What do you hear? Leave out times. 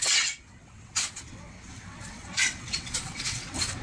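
A hammer smashing a porcelain toilet bowl.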